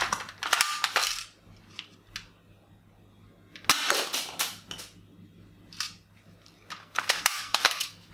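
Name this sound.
toy gun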